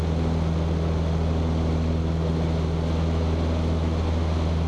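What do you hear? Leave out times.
Cessna 150's Continental O-200 four-cylinder engine at full takeoff power, a loud, steady drone heard from inside the small cabin through the takeoff roll and lift-off.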